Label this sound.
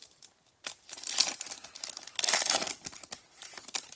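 card pack wrapper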